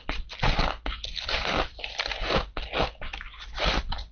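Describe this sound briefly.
Crushed ice being bitten and chewed close to a clip-on microphone: a rapid, continuous run of crisp crunches, with a few short lulls.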